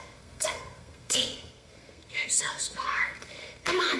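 A woman whispering in a few short, breathy bursts.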